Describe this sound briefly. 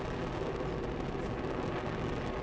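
Noise of a Falcon 9 rocket's first stage, nine Merlin engines, climbing after liftoff.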